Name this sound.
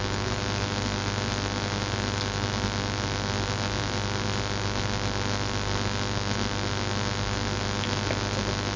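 mains hum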